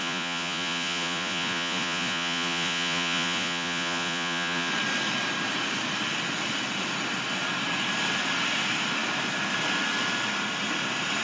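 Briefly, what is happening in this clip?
Medical helicopter running on the helipad.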